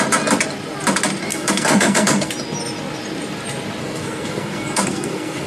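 Small model railway train running on the layout: a steady mechanical whir from its small electric motor, with a run of sharp clicks and clatter in the first couple of seconds.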